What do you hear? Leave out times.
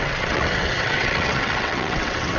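Manitou MT 1440 telehandler's diesel engine running as the machine drives away.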